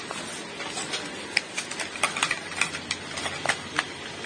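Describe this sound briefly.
The plastic housing of a Bosch angle grinder being handled and turned over on a workbench.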